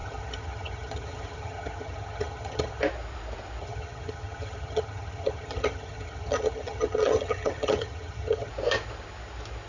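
Irregular clicks and taps of a Funko Pop cardboard box being handled and opened, with a few louder knocks, the loudest about seven seconds in.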